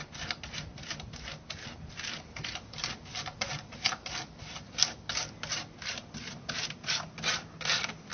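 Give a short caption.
Chef's knife chopping and scraping garlic cloves with salt on a plastic cutting board, working them into a puree.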